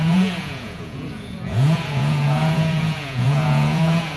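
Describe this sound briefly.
Two-stroke chainsaw revving in repeated bursts as crews cut up the trunk of a large fallen rain tree.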